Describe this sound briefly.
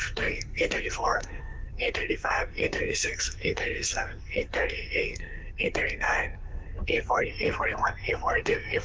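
A man whispering numbers one after another, counting aloud through the eight hundreds.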